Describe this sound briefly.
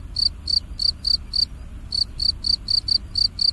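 Crickets chirping: evenly spaced high chirps, a brief pause.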